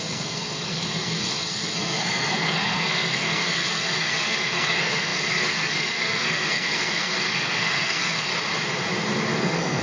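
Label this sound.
tractor engine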